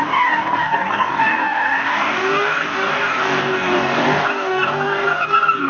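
Ford Mustang doing donuts: rear tires spinning and squealing in a wavering high tone over the engine held at high revs.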